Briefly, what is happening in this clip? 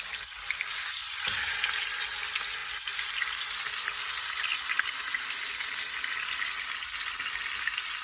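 Marinated chicken drumsticks frying in hot oil in a non-stick pan.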